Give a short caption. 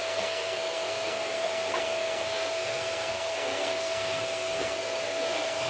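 Vacuum cleaner running on carpet: a steady, high motor whine over an even rushing hiss of airflow, with a few light knocks scattered through.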